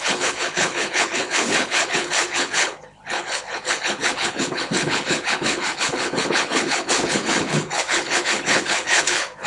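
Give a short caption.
Large coarse-toothed handsaw cutting through wooden picture-frame molding in quick, even back-and-forth strokes.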